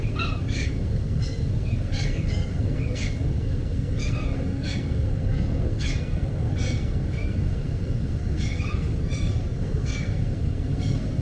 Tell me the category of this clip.
Soundscapes > Other